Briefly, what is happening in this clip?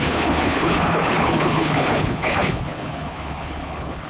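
Sri Lanka Railways Class S14 diesel multiple unit passing close by: diesel engine running and wheels clattering over rail joints.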